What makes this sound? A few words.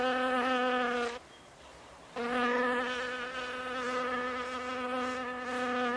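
buzzing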